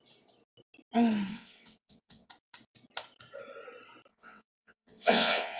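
A woman groaning and sighing in discomfort from a mouthful of hot-sauce-soaked pancake: a breathy groan falling in pitch about half a second in, a few faint clicks, then a heavy sigh near the end.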